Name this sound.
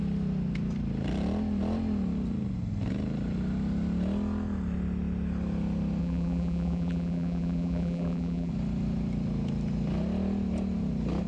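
ATV engine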